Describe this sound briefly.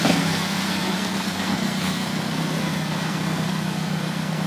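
Isuzu Trooper's engine running as the 4x4 wades through a fast-flowing river, over the rush of the water.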